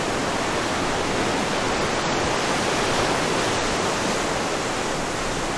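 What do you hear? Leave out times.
Fast-flowing river water rushing steadily, an even unbroken noise.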